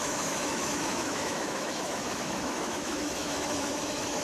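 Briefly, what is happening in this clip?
Freight train of tank cars and a covered hopper passing: steady, unbroken noise of steel wheels rolling on the rails.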